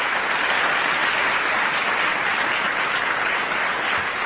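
A large theatre audience applauding steadily: dense, even clapping from a full house.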